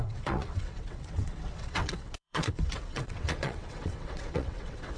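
Hailstones striking a car's body and its cracked windshield: irregular sharp knocks, several each second, over the low rumble of the car. The sound cuts out for an instant about halfway through.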